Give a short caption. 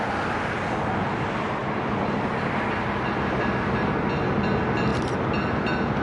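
A pair of EMD diesel locomotives, a GP-38 and a GP-35, running towards and under the listener.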